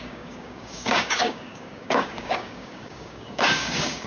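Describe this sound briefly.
Broad-bladed kitchen knife chopping eggplant on a plastic cutting board.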